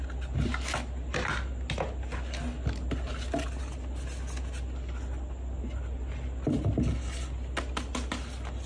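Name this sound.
packaging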